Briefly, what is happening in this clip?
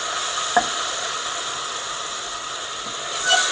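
Canned tuna frying in hot oil in a stainless steel saucepan, sizzling steadily as it is stirred with a wooden spoon.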